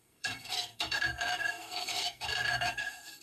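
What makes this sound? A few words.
spoon stirring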